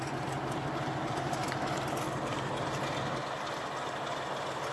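Diesel engine of a YDM-4 metre-gauge locomotive running with a steady low drone.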